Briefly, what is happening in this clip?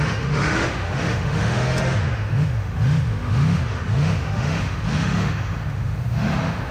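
Rock racing buggy engine revving hard and repeatedly on and off the throttle.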